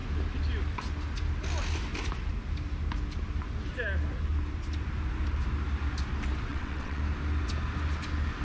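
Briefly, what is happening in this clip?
Open-air ambience: a steady low rumble, like wind on the microphone or distant traffic, runs throughout, with scattered sharp taps and a few short chirps.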